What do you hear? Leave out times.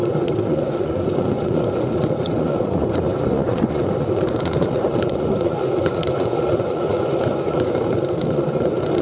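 Steady road and wind noise from riding on wet pavement, with tyres on the wet road and air rushing over the camera. A few sharp knocks cut through.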